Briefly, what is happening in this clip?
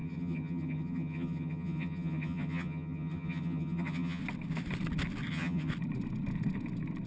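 Steady rumble and rattle of a wheeled dryland dog rig rolling fast over wet beach sand, picked up through the rig-mounted camera.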